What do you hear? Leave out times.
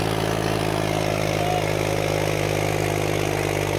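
Farmtrac 60's three-cylinder diesel engine running steadily under heavy load as the tractor drags a pair of harrows through soil.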